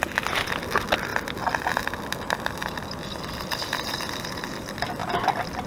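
Butter sizzling in a frying pan on a camp stove as it melts: a steady hiss with frequent small pops and crackles, and a sharper crack near the end.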